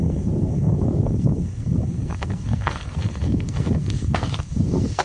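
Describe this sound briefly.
Wind buffeting the microphone: a low, rumbling noise that swells and dips in gusts. In the later part, footsteps crunching over rough salt crust are mixed in.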